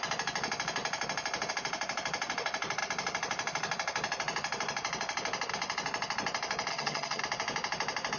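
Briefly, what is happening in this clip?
Electric air compressor running steadily with a rapid even pulsing, building tank pressure as it climbs through about 30 to 50 psi.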